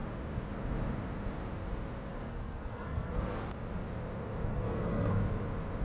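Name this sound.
vehicle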